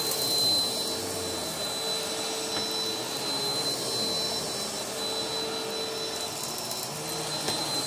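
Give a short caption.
Upright bagless vacuum cleaner running while pushed across carpet: a steady motor whine with a constant high tone over a lower hum.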